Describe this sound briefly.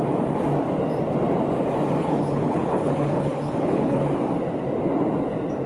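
Seibu 10000 series New Red Arrow electric limited express train passing close by.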